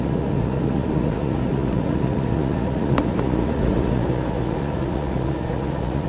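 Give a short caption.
Airbus A320 cabin noise while taxiing after landing: the engines at idle and the cabin air system make a steady, even hum with a faint constant tone.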